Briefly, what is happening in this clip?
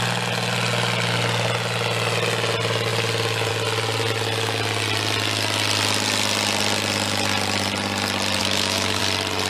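Farm tractor's diesel engine running hard at steady high revs under heavy load while dragging a weighted pulling sled.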